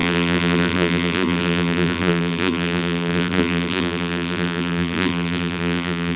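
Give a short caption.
Fendt 820 Vario tractor running steadily while pulling a New Holland BigBaler 1270 baling hay.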